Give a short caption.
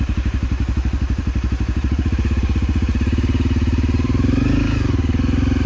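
Motorcycle engine running continuously while riding an off-road trail, its revs rising and falling several times with throttle changes and gear shifts.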